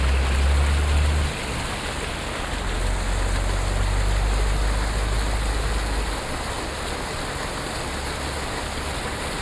At the roadside, Traffic Sound, Fishpond, waterwheel sound
Sony PCM D50+ Soundman OKM II